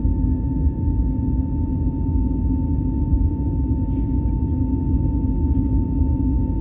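Jet airliner's engines and airflow heard from inside the cabin during the climb after takeoff: a steady low rumble with a constant thin tone above it.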